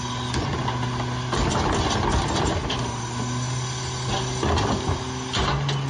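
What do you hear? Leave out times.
Diesel engine of a Freightliner/McNeilus rear-loader garbage truck running steadily while recycling carts are tipped into the hopper, with repeated bangs and thumps from the carts and cardboard.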